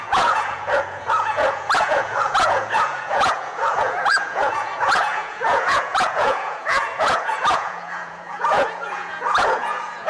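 Dog barking and yipping excitedly in quick succession, sharp loud barks coming several times a second, as at a dog agility run.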